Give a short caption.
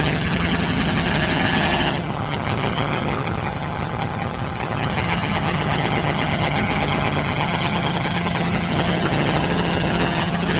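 Engine of a modified off-road 4x4 working under load as it crawls through deep mud, the revs rising and falling.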